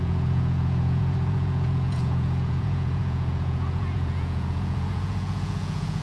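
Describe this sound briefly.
Dump truck's diesel engine running steadily while the tipper bed is raised to dump a load of soil.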